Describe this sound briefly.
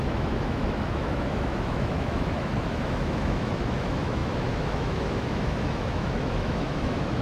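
River water rushing steadily through a rocky gorge: an even, unbroken roar of flowing water.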